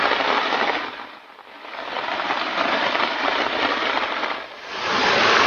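Steady hiss of rain and running rainwater, dropping away twice for a moment.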